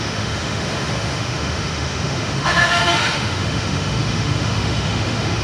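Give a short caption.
Steady road-traffic rumble with vehicle horns honking.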